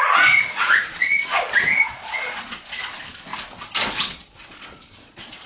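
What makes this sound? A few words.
puppy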